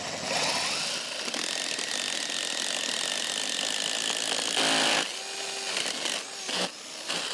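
DeWalt 20V cordless drill driving a 7/8-inch spade bit through the wood sheathing behind a brick wall. The motor winds up just after the start and runs under load as the bit chews into the wood, loudest about five seconds in. It then runs lighter until it stops near the end.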